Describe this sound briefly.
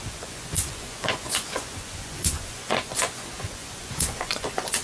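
Light, scattered clicks and ticks of foam adhesive dimensionals being peeled off their plastic backing sheet and pressed onto the back of a cardstock circle, with three sharper ticks standing out.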